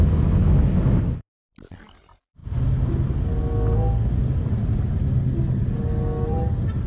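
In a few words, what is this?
motorcycle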